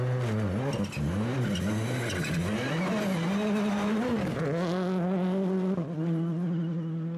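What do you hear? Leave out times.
Rally cars at full attack on a gravel stage, engines revving high and dropping sharply again and again through gear changes and lifts, over a steady spray of gravel and tyre noise.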